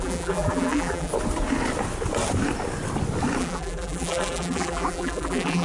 This night, we slept with the horses, on a very thick carpet of hay. On the morning, horses are near us. Your bed is very very very enviable !! So we gave the hay to the happy horses, they made a very big breakfast ! At 7 on the morning, the bell of Vatteville-La-Rue rings.
Vatteville-la-Rue, France, July 2016